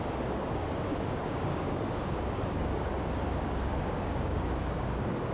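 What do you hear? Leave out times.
River water pouring over a low dam.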